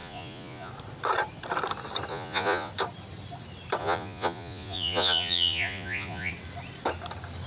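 Sharp plastic clicks and knocks from a clear plastic insect box being handled, with a few short falling bird chirps about five seconds in, over a faint steady high hiss.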